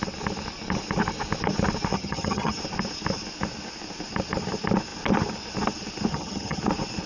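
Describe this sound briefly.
Irregular clicks and knocks from a bike-mounted camera and e-bike rattling over cracked asphalt, several sharper knocks standing out, over a steady high-pitched insect drone.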